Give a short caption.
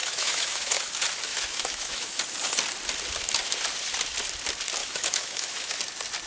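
Slush and thin broken ice at the edge of a freezing lake, crackling and tinkling densely as it shifts in the water.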